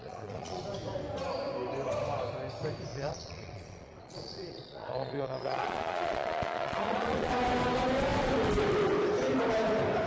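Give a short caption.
A basketball bouncing on a hardwood court during live play in a large, echoing sports hall, with shouted voices.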